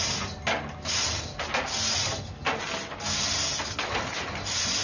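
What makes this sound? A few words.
chain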